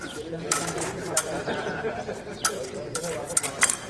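Rapier blades clicking sharply against each other several times in a fencing exchange, over faint background voices.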